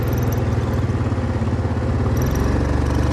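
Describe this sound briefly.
A farm vehicle's engine running steadily at low speed.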